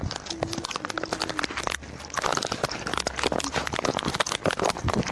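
Rapid, irregular clicking and knocking, many sharp clicks a second, with two brief faint hums about a half and one and a half seconds in.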